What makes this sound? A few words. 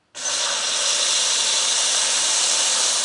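water tap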